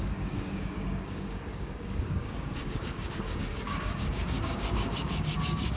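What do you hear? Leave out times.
Hand sanding of an aluminum alloy wheel rim.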